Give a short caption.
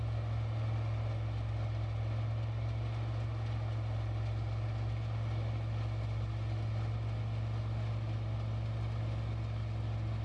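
Sugarcane harvester and the haul truck beside it running steadily, a constant low diesel engine drone.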